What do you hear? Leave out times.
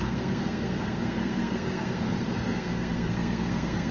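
Diesel engine of a JCB 3DX backhoe loader running steadily while the backhoe arm digs.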